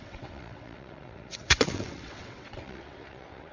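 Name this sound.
fireworks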